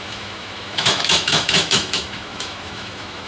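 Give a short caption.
Hard clicks and knocks of a sharpening stone and its holder being handled on a countertop.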